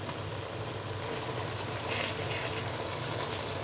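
Hilsa korma sauce sizzling and bubbling in a frying pan with ghee just added: a steady fine crackle.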